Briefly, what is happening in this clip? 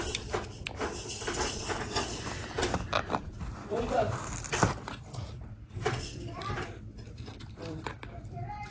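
Light clicks and rustling as a gold chain bracelet is handled and lifted from its gift box.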